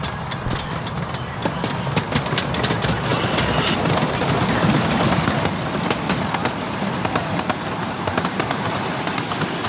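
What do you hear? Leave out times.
A 7¼-inch gauge miniature railway train running past, its wheels clicking over the rail joints.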